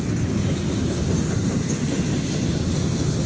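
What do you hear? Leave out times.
Double-stack intermodal container cars rolling past: a steady rumble of steel wheels on the rails, with clickety-clack over the rail joints.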